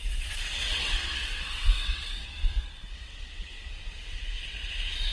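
Electric RC plane's brushless motor (Turnigy SK3 3548, 700 kV) driving a 14x8 beech wood propeller, whining as it flies past: louder about half a second in, where its pitch slides down, and again near the end. Wind noise rumbles on the microphone, with a few gusts.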